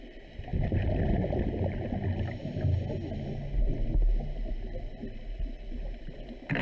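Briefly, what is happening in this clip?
Muffled underwater rumble and gurgling of water moving past a camera housing on a drift dive, swelling and easing.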